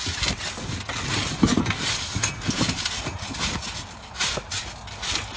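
Irregular thumps and rattles of a backyard trampoline as two people bounce on its mat while playing basketball.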